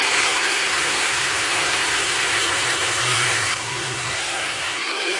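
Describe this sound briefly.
Portable table saw running freely with no cut yet: a steady motor whine over a hiss.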